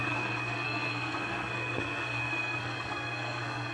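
Benchtop mini lathe running steadily under power, a constant motor hum with a thin high whine over it. A single faint click comes about two seconds in.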